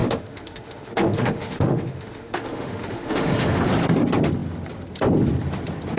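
Hailstones striking a car's roof and cracked windshield, heard from inside the cabin: a run of irregular sharp knocks over a steady patter.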